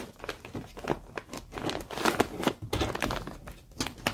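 Tear-away embroidery stabilizer crinkling and rustling in quick, irregular crackles as it is handled and pressed into an embroidery hoop.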